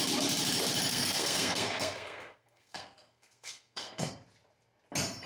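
Corded electric jackhammer breaking a concrete floor, hammering rapidly and steadily, then stopping about two seconds in. The rest holds only a few short bursts, about one a second.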